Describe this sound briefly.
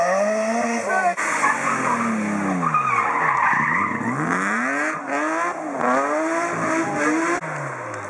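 Rally car engines revving hard as the cars pass one after another.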